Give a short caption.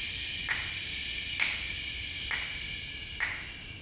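A man exhaling steadily on a long "sh" sound.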